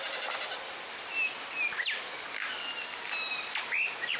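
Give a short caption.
Recorded birdsong ambience: short, sharp bird chirps and calls.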